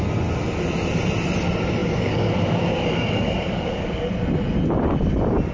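Electric passenger train running past and drawing away, a steady rumble of wheels on rail with a faint high whine. From about four and a half seconds in, uneven gusts buffet the microphone.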